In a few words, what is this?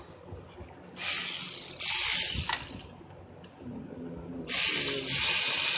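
ratchet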